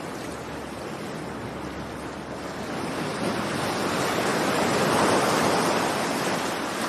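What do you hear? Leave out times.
Ocean surf.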